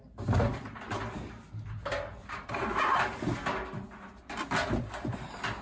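Hands working inside an opened tumble dryer cabinet: irregular knocks, scrapes and clicks of plastic and metal parts, with one sharp knock about half a second in and a longer scrape around the middle.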